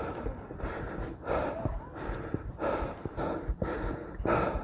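A hiker breathing hard while climbing a steep stone path, a loud breath about every second, with a few sharp footstep taps on the rock.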